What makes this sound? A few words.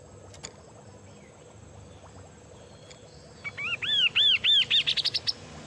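babbler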